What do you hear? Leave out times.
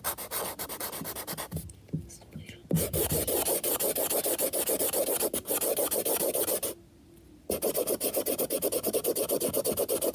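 Brown felt-tip marker scribbling quickly back and forth on paper to colour in a large area: long runs of fast rubbing strokes, broken several times by short pauses.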